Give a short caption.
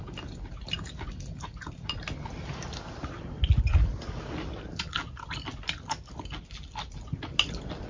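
A person eating: faint chewing.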